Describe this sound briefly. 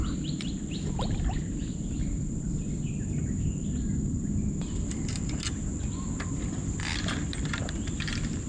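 Steady high insect drone over a low wind rumble on the microphone, with a few brief chirps and clicks scattered through.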